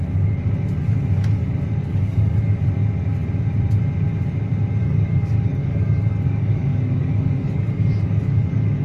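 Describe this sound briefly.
Claas Axion 850 tractor's six-cylinder diesel engine running at a steady, even pitch under load, pulling a reversible plough through the soil.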